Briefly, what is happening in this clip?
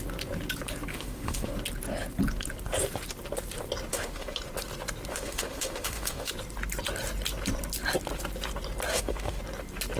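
Close-miked eating: a person chewing soft fried kachori soaked in potato curry, with many short wet smacks and mouth clicks. Fingers squish in the curry as pieces are dipped.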